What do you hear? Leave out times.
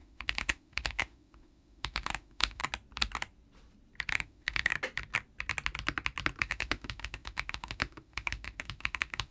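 Typing on a Zuoya GMK67 mechanical keyboard fitted with unlubricated Holy Panda V2 tactile switches: fast runs of key clacks, broken by a few short pauses. Without lube these switches sound a bit scratchy.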